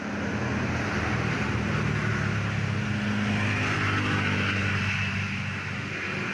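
A motor vehicle's engine passing, growing louder to a peak about four seconds in and then easing off slightly.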